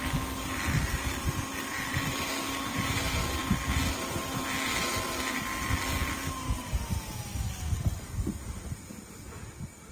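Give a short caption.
Hand-held rotary grinder spinning at high speed as it grinds out a port in a three-valve motorcycle cylinder head: a steady high whine that wavers slightly as the bit bites.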